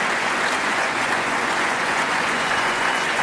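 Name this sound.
applause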